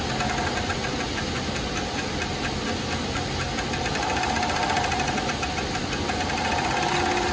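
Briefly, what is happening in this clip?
JUKI MF-7923 industrial coverstitch sewing machine running steadily as it stitches knit fabric.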